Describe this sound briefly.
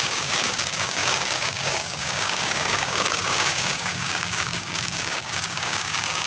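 Plastic bag rustling and crinkling as it is handled close to the microphone, with scattered clicks and knocks from gear being packed up.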